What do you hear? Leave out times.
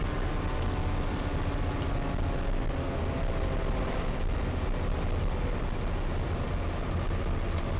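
Fire engine's engine and road noise heard from inside its cab while driving, a loud steady rumble.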